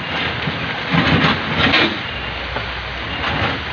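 Large potted bougainvillea being shifted by hand on a pickup truck's bed: branches and leaves rustling, with a few knocks, the loudest a sharp one about two seconds in.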